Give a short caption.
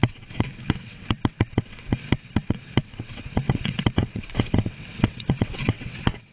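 Mountain bike ridden over rough trail, rattling and clattering with many sharp, irregular knocks over the steady rush of tyres and wind.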